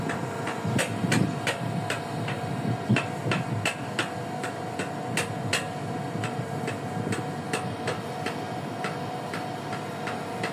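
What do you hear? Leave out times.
Sharp metal clicks and clacks in irregular quick runs as longline branch lines are handled: their metal snap clips and swivels knock against the stainless steel line rail. Under them runs a steady machinery hum.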